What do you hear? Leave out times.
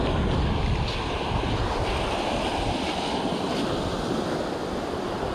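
Surf washing up on a sandy beach in a steady rush, with wind buffeting the microphone in low gusts.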